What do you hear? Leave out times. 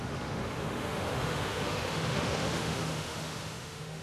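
Ocean surf.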